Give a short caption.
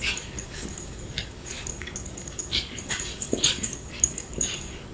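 Pug puppy snuffling and wheezing as it plays.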